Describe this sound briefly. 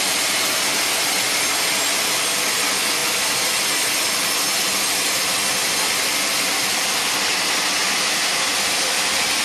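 Band sawmill blade ripping lengthwise through an old teak beam: a steady, even, high-pitched hiss of cutting, unbroken throughout.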